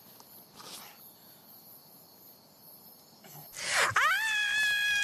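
A woman screams in pain as her open cut is treated. The scream starts suddenly about three and a half seconds in and is held as one long, loud, high cry.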